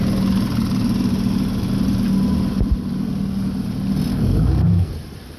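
Small outboard motor on a jon boat running steadily at cruising speed. A short, loud low rumble comes near the end, and then the sound drops off.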